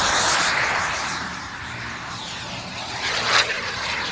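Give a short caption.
A JetCat P180 turbine on a large model glider making two fast passes. Its high whine and the rush of air swell and fade as it goes by, with the whine dropping in pitch at each pass.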